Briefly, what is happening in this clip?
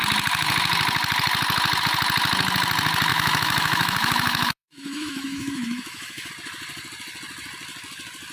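Engine-driven water pump running steadily, with water gushing out of its outlet pipe and splashing onto the river.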